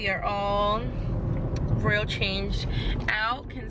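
Steady low road and engine noise inside a moving car's cabin, under a woman's talking.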